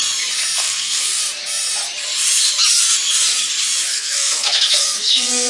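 A steady high-pitched hiss, with small birds chirping now and then and a quick rattle of chirps about four and a half seconds in.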